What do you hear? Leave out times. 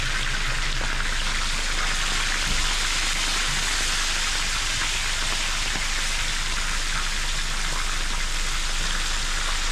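A whole mojarra (tilapia) frying in hot oil in a pan: a steady, even sizzle.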